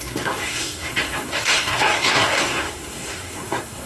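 A few faint, short clicks and taps, the loudest about two and a quarter seconds in, in a quiet small room.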